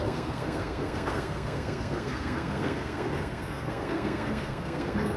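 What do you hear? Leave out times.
Goods train of covered box wagons rolling past at close range: a steady rumble of steel wheels on the rails.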